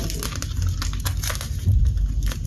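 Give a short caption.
Hands gripping and picking at a taped cardboard box, trying to pry it open by hand: crinkling and scratching of cardboard and packing tape in a string of short clicks.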